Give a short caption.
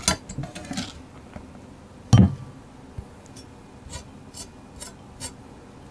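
Chef's knife blade scraping minced onion across a cutting board and into a glass bowl.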